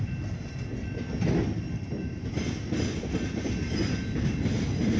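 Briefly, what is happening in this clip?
Work train of flatcars loaded with track-maintenance machines rolling past: a steady rumble of steel wheels on the rails.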